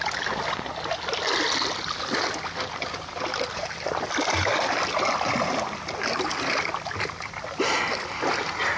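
Sea water splashing and sloshing close to a small boat, in irregular washes, the loudest about halfway through.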